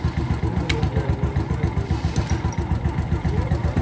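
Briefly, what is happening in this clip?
Small engine idling steadily with an even, fast low pulse.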